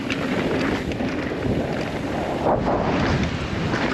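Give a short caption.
Mountain bike running fast down a dirt downhill trail: wind rushing over the microphone, tyres on dirt and rock, and the bike knocking and rattling over bumps.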